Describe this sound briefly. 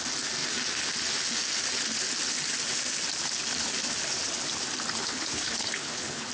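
Food sizzling on a hot cooking stone: a steady hiss with occasional sharp crackles.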